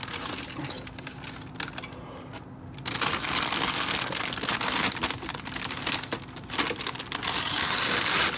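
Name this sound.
paper bag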